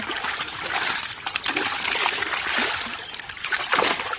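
A mass of netted live fish thrashing in shallow water: a dense, continuous, irregular splashing and slapping.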